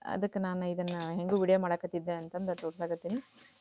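Gravy frying in a stainless steel sauté pan and being stirred with a spatula, with a faint sizzle from about two and a half seconds in. Over it, and louder, a voice sings in long held notes.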